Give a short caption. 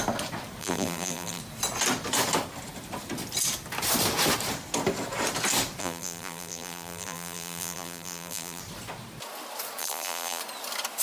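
Metal bar clamps and F-clamps clicking, rattling and knocking as they are handled, fitted and tightened onto a wooden strip along a metal table edge. The sharp clicks come irregularly throughout.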